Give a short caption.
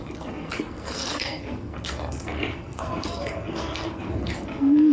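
People chewing mouthfuls of dahi puri, with small wet clicks and a few sharper crunches.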